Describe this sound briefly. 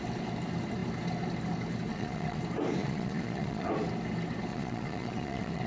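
Steady hum of an aquarium pump, with several fixed low tones and a faint watery hiss.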